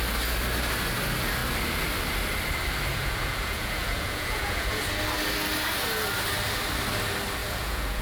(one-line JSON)
{"title": "Zhonghua Rd., Xindian District, New Taipei City - Traffic Noise", "date": "2012-06-28 15:05:00", "description": "Sitting on the roadside, Traffic Noise, Zoom H4n+ Soundman OKM II", "latitude": "24.97", "longitude": "121.54", "altitude": "29", "timezone": "Asia/Taipei"}